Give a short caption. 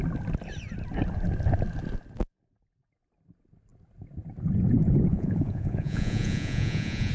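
Underwater sound through a camera housing on a descending dive.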